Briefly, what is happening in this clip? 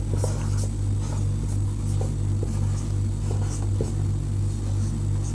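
Marker pen scratching in short strokes on a whiteboard as a line of handwriting is written. A steady low hum runs underneath.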